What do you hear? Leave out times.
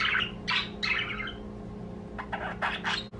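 Budgerigars chattering.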